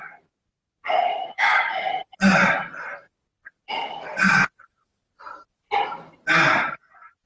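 A man breathing hard through kettlebell swings: short gasping breaths in and loud, forceful breaths out, every second or two, with silence between them.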